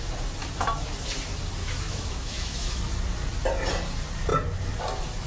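Cooking in a restaurant kitchen: stirring and frying, with a few short clatters over a steady low rumble and hiss.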